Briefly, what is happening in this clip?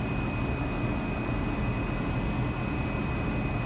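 Helicopter running steadily in flight, heard from inside the cabin: a dense rumble with a constant high whine over it.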